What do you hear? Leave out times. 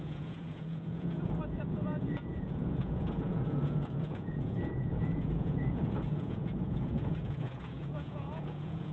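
Subaru Impreza N4 rally car's turbocharged flat-four engine heard from inside the cabin at stage pace, its revs climbing and dropping in steps through gear changes, with several short dips in loudness where the car lifts off.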